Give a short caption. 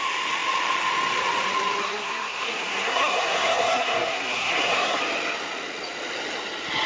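Electric train running on curved track.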